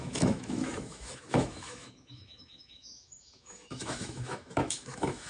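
Cardboard shipping box being opened by hand: packing tape slit and the cardboard flaps pulled open, with a few sharp rips and crackles of cardboard between quieter rustling. In a quiet stretch midway, a few faint short high chirps sound.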